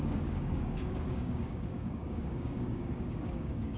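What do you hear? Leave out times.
Cabin sound of a 2020 Isuzu Erga city bus on the move.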